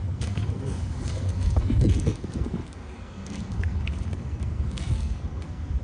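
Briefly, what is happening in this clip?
Scattered clicks, knocks and scrapes of a disc golf pouch being fitted onto a disc golf cart's upright handle.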